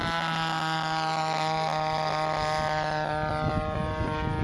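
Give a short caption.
DLE-20 single-cylinder two-stroke gasoline engine of an RC Sig P-51B Mustang in flight, turning a 16x8 propeller: a steady buzzing drone.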